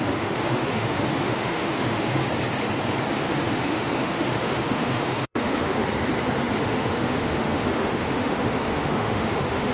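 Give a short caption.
Mountain stream rushing steadily over small rock cascades.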